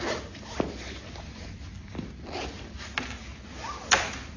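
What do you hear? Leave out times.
Zipper on a quilted waterproof stroller footmuff being pulled open in a series of short strokes.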